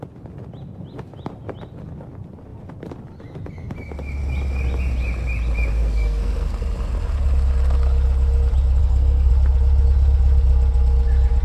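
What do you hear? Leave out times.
Typewriter-style key clicks as the title types out.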